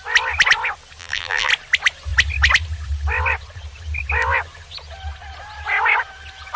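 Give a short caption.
Common quail calling over and over.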